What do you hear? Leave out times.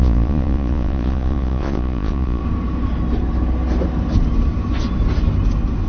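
Car driving on a rain-wet street, heard from inside the cabin.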